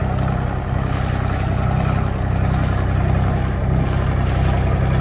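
Beta Marine 28 three-cylinder Kubota-based marine diesel running steadily.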